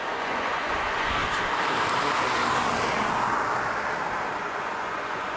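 Steady car road noise, tyres and engine, swelling slightly about two to three seconds in.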